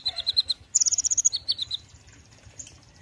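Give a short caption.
Kolibri ninja (konin) singing.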